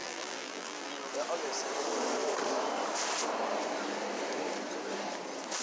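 Clothing rustling and rubbing against a phone's microphone as it is carried against a jacket, over steady outdoor background noise. There are a few brief scuffs, the loudest about three seconds in.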